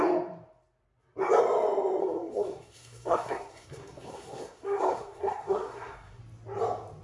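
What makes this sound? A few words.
doorbell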